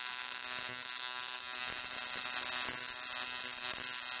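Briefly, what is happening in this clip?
AC TIG welding arc on aluminium, at 100 amps with a 120 Hz AC frequency and 20% electrode-positive balance: a steady buzz with fine crackling over it.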